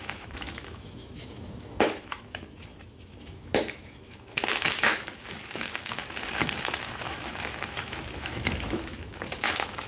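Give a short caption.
Soft dyed gym chalk blocks crushed and crumbled in bare hands: dry, crunchy crumbling and grinding through loose powder, with several sharp snaps as blocks break apart.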